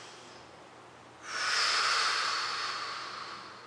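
A woman's long, audible exhale, starting about one and a half seconds in and fading away over two seconds, as she lowers from upward dog into plank. The tail of a softer inhale fades out at the start.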